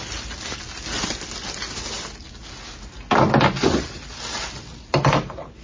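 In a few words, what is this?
plastic bag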